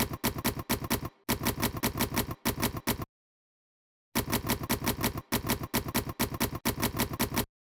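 Manual typewriter keys striking in quick runs of about six clicks a second, with a pause of about a second near the middle, stopping just before the end.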